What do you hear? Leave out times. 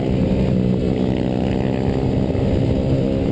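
Onboard pit bike's YX 140cc four-stroke single-cylinder engine run hard round a tight track, its pitch climbing under throttle and dropping when shut off for corners, over and over.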